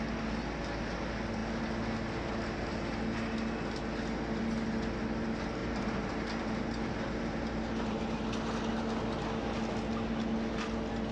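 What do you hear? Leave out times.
Steady din of washing-machine recycling-line machinery running.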